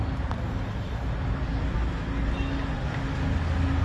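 Steady low mechanical rumble with a faint hum, like a running engine, and a few faint clicks.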